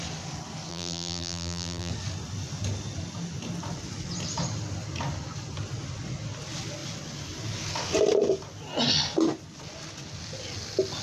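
Hand-held water sprayer misting water over freshly potted houseplants, a steady spray hiss, with a few short louder bumps or leaf rustles about two-thirds of the way through.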